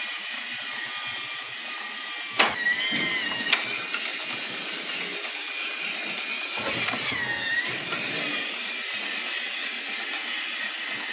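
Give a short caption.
Plastic building blocks click and rattle as they are handled.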